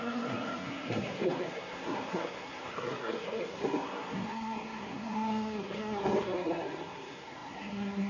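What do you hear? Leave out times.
Seibu 2000 series electric train running, heard from inside the car: steady whines from the traction motors and gears at several pitches, with rail-joint clicks.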